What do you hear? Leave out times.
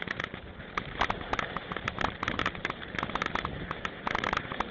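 Knobby 26-inch mountain-bike tyre rolling over snow.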